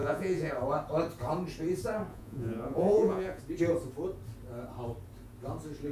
Alt-Urfahr, Linz, Österreich - sonnenstein-buffet
sonnenstein-buffet, linz-urfahr
Linz, Austria, 2 January 2015, ~22:00